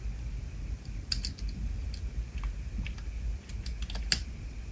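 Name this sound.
plastic model parts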